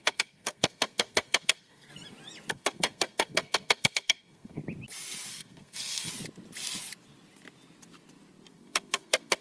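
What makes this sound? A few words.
nail gun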